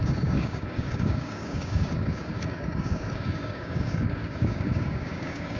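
Wind buffeting the phone's microphone: an uneven low rumble that surges and eases every second or so.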